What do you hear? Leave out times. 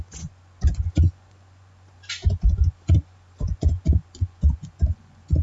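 Typing on a computer keyboard: a string of irregular key clicks, a few keystrokes at a time.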